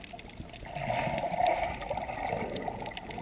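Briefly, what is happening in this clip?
Muffled underwater sound picked up by a submerged camera: water sloshing and gurgling in uneven swells.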